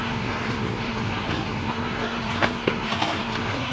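A dog pawing and splashing in the water of a shallow plastic kiddie pool: a run of irregular splashes that grows busier and is loudest a little past halfway, over a steady background hiss.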